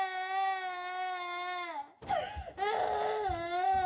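A young girl crying in two long, sustained wails. The first breaks off about two seconds in, and the second follows after a brief gasp.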